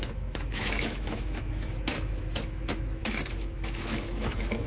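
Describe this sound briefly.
Block of ice being stabbed over and over with a pointed metal tool in a plastic basin: rapid, irregular sharp clicks and cracks as the ice chips and breaks apart, over a low steady background hum.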